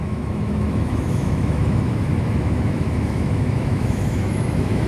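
Train at a railway station giving a steady low rumble that grows slightly louder over the first second.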